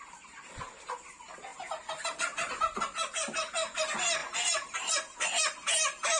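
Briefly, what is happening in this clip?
Broiler chickens clucking.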